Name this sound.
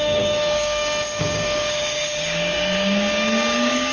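CNC spindle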